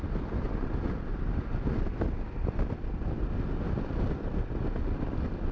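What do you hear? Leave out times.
Kawasaki Versys 650 parallel-twin motorcycle cruising at highway speed: a steady rush of wind on the microphone over engine and tyre noise.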